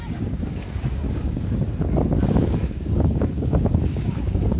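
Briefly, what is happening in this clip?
Wind buffeting the phone's microphone over the wash of shallow sea surf.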